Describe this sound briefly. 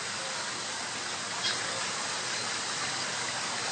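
Steady rushing noise of running water.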